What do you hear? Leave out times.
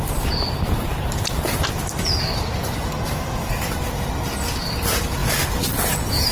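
Footsteps on dry leaf litter and twigs, heard as a string of irregular light clicks.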